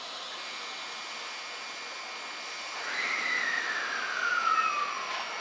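JR West 521 series electric train's IGBT-VVVF inverter and traction motors whining as it moves slowly past the platform. About halfway through, a clear tone comes in and falls steadily in pitch for a couple of seconds, and the sound is loudest near its end.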